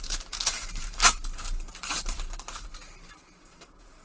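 Foil trading-card pack wrapper crinkling and tearing as it is opened, in a run of crackles over the first two and a half seconds, loudest about a second in, then dying away.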